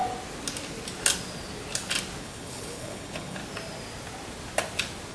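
Scattered small clicks and taps of a screwdriver working screws in an open laptop, with a cluster of clicks over the first two seconds and a pair just before five seconds.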